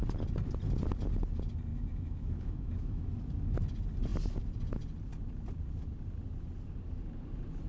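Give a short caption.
Steady low engine and road rumble from inside a moving bus in slow city traffic.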